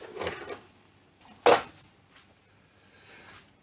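Light handling noise of metal parts on a mini lathe's bed, then one sharp knock a little before halfway through.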